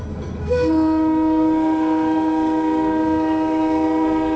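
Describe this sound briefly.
GE 70-ton diesel locomotive's air horn sounding the grade-crossing signal: long, long, short, long, with the last blast held longest. Before the first blast, the locomotive's diesel engine and wheels on the rails are heard from the cab platform.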